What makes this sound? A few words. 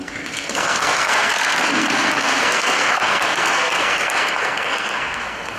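applause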